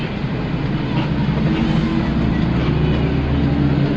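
Steady low engine drone and road rumble heard inside the cabin of a coach bus moving slowly in traffic.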